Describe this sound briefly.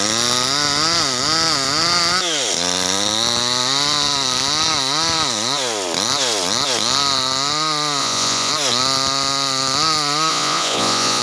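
Small two-stroke chainsaw warming up before work.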